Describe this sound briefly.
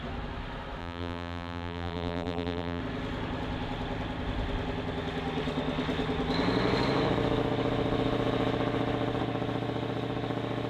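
Ford FW-60 articulated tractor's 903 V8 diesel pulling a plough under load.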